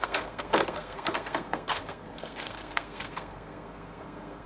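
Foam packaging trays and hard plastic pieces being handled: a quick run of soft knocks, scrapes and rustles that dies away about three and a half seconds in.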